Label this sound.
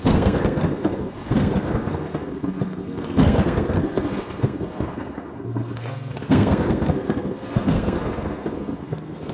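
thunderstorm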